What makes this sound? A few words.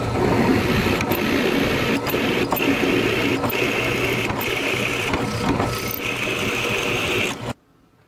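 drill press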